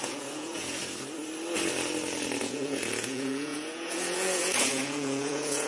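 Rally car engine at full throttle on a gravel stage, its revs rising and falling through gear changes as the car slides through a corner and passes close. Loose gravel and dirt hiss under the tyres.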